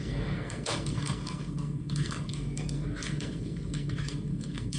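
Thick chocolate cake batter being poured from a bowl into a parchment-lined baking tray: faint, irregular light clicks and crinkles, the sharpest about a second in, over a low steady hum.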